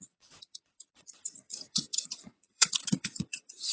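Typing on a computer keyboard: a run of irregular key clicks, coming faster about three seconds in.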